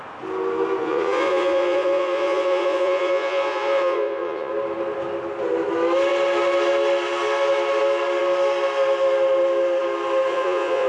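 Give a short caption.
Steam locomotive's chime whistle blowing a chord of several notes in four blasts, long, long, short, long: the grade-crossing signal. Each blast slides up slightly in pitch as it opens, over the low running noise of the approaching train.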